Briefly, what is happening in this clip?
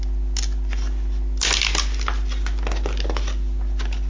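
Glossy paper CD booklet being handled and folded shut.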